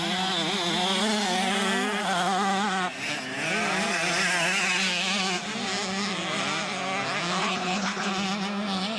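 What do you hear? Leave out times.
Motocross dirt bikes' engines revving hard, the pitch climbing and dropping over and over as the riders accelerate and shift. The sound changes abruptly a few times.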